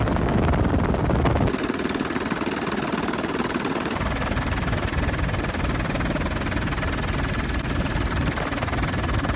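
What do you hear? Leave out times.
Helicopter in flight, heard from inside its open-door cabin: a steady mix of rotor, engine and rushing air.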